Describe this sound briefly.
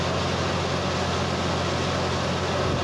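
Truck-mounted rotary drilling rig running steadily while it drills: a loud, even engine drone with a strong low hum.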